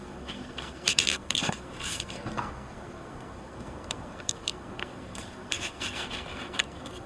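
Handling noise on the camera as it is held and moved: irregular short rubbing and scratching scrapes with a few small clicks, the strongest clusters about half a second in and near the end.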